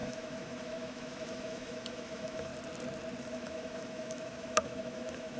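Steady rain pattering on water and ground, with a steady low hum underneath and one sharp click about four and a half seconds in.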